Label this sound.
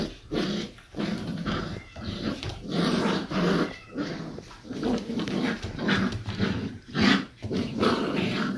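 puppy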